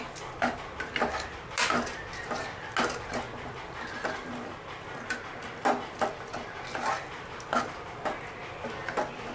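Steel spoon stirring thick mutton curry in an aluminium pressure cooker, scraping and knocking against the pot's sides in irregular strokes, with a sharper clank about one and a half seconds in.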